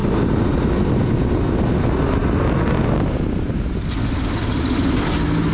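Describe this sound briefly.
Engine and propeller of a RANS S-7S bushplane heard from inside the cockpit during landing and rollout on a rough mountain meadow: a loud, steady drone with wind and rumble, the engine note rising and falling a few times as power is adjusted.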